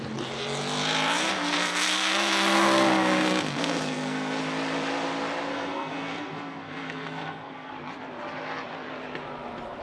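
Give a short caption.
A 1995 Ford Mustang GTS-1 Trans-Am race car's 750 hp Ford V8 revving hard, its note climbing and dropping again and again as it accelerates, shifts and drives past.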